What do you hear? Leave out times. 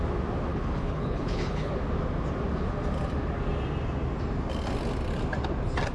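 Busy city street ambience at an intersection.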